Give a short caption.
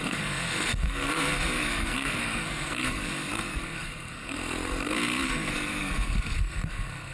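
Motocross dirt bike engine revving up and falling back again and again as the rider works the throttle and gears around the track.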